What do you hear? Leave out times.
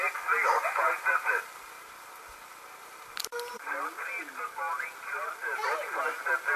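Single-sideband voice from a Yaesu FT-1000MP Mark-V transceiver's speaker on the 10-metre band: a distant station's thin, band-limited voice over a hiss.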